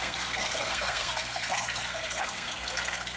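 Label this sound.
aquarium water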